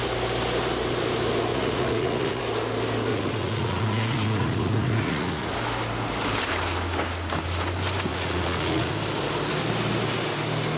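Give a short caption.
Yanmar 240 hp diesel stern drive of a Chaparral 235 SSi sports cuddy running at speed through turns.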